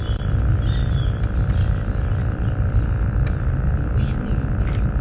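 Outdoor ambience: insects chirping over a steady low rumble, with a quick run of about seven high chirps around one and a half seconds in and a few faint clicks later.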